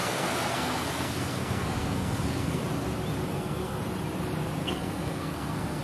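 Steady wind noise buffeting the microphone, a constant rushing hiss, with a faint steady low hum underneath.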